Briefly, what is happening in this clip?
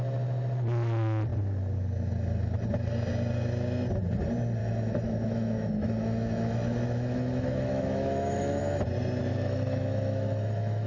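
BMW E21's M42-based 2.0-litre four-cylinder racing engine with individual throttle bodies, heard from inside the cockpit at high revs under hard driving.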